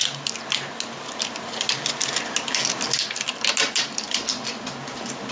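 Plastic cosmetic packaging being handled, making irregular clicks and crackles that come thick and fast, then thin out about four and a half seconds in.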